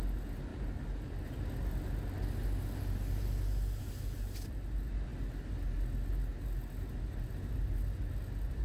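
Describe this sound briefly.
Car driving at road speed, heard from inside the cabin: a steady low rumble of engine and tyres on asphalt.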